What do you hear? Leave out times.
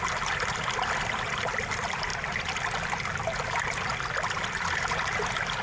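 A screwdriver working the bottom-case screws out of an Asus X441U laptop's plastic case, sped up: a dense, continuous patter of small clicks and scrapes.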